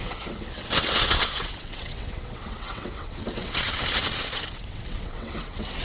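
Clear disposable plastic glove crinkling while a hand puts vegetables into a pot of water, in three short rustling bursts.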